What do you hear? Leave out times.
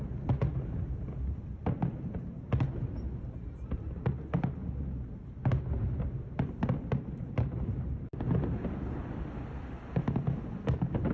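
Aerial fireworks display: a steady run of sharp bangs from bursting shells, at times several in quick succession, over a continuous low rumble.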